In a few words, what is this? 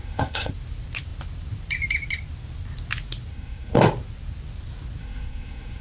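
desk handling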